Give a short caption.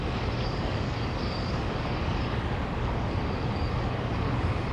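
Double-stack intermodal container freight train rolling past at a distance.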